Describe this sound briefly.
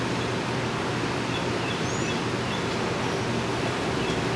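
Steady distant engine drone with a low hum, under many short, high chirps of small birds.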